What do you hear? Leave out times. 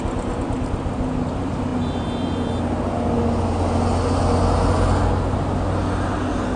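A loaded truck passes close by on the road.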